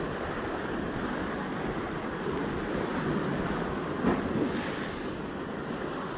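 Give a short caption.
Sea waves surging and breaking against shore rocks.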